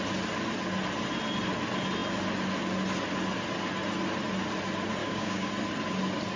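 Steady mechanical hum over an even hiss, with a faint steady tone, and no distinct clicks or knocks.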